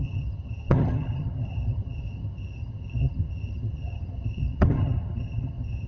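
Aerial fireworks shells bursting: two sharp bangs about four seconds apart, each echoing and trailing off, with lighter thumps between. Under them, insects chirp in a steady rhythm of two or three chirps a second.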